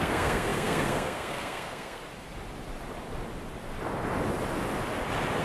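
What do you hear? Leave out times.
Ocean surf breaking and washing up a sand beach.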